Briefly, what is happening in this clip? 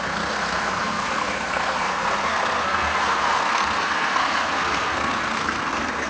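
Lionel LionChief Pennsylvania Flyer O-gauge model train running on its track.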